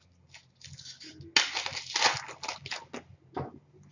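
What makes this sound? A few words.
card pack wrapper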